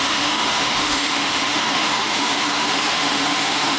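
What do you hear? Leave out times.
Large band sawmill running steadily, its blade ripping lengthwise through a thick timber plank fed past on the carriage, with a constant machine hum under the cutting noise.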